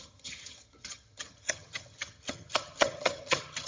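A hand mixing wet dough in a stainless steel bowl: repeated wet slaps and squelches, about three a second, growing louder through the second half.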